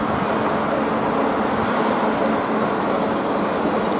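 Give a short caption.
Steady engine drone with a constant low hum, holding an even pitch and level throughout.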